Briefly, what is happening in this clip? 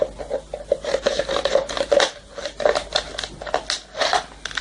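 Scissors cutting a plastic tennis ball can into narrow strips.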